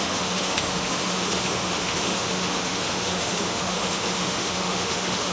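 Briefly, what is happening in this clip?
Steady rain sound with a constant low tone, a little below 200 Hz, held beneath it: a binaural frequency tone layered over rain.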